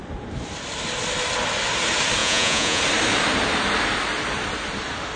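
Storm wind rushing, swelling up about half a second in and easing off again toward the end.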